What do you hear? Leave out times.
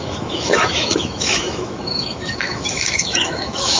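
A few light scattered clicks and a soft rustle as the green insect netting over a vegetable bed is handled, with faint short chirps in the background.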